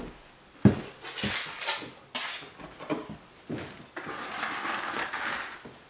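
Stonework with mortar: a series of sharp knocks and clinks of stone and tools, then a scraping sound lasting about a second and a half, starting just after three and a half seconds in.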